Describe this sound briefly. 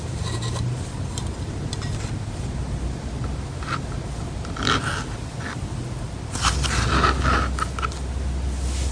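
Hands pressing, squishing and stretching cloud slime.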